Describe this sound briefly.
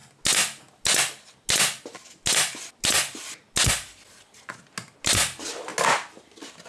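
Porter-Cable pneumatic brad nailer firing brads through a wooden face frame into a PVC box.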